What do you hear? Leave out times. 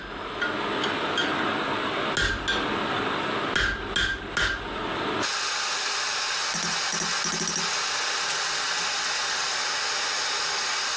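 Hand hammer striking the red-hot jaws of farrier hoof nippers on a steel anvil horn, quick runs of sharp blows to close the gap between the cutting blades.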